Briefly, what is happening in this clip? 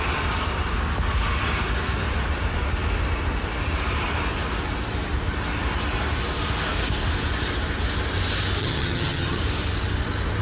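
Garden-hose spray nozzle spraying water steadily onto an air-conditioner condenser's coil fins, rinsing off coil cleaner, with a steady low rumble underneath.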